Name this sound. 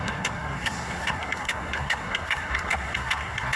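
boat transom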